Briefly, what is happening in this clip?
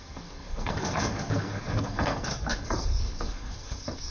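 Scattered knocks, clunks and scrapes of a ride-on mower's cutting deck being dragged out from under the mower by hand, bunched into a few short spells. Birds chirp faintly now and then.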